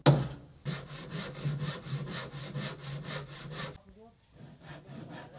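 Hand tools on the boat's wooden planking: a hard hammer blow on the wood just after the start, then about three seconds of quick, even sawing strokes, roughly five a second. Fainter strokes continue near the end.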